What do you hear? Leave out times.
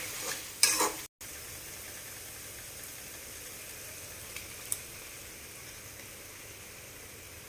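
A metal spoon stirring and scraping thick masala gravy in an aluminium kadai while it sizzles, with frequent clicks against the pan.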